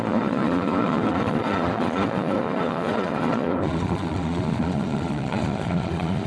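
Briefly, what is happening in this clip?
Tram of the Opicina tramway running along its track: a steady rumble of wheels and running gear with rail clatter.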